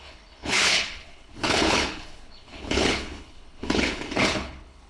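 A window sash being handled, pushed open and moved back, giving about five short rubbing strokes roughly a second apart.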